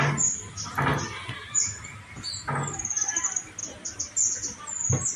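Small birds chirping repeatedly in short high chirps, with a quick falling trill about three seconds in. Brief low voice sounds break in a few times.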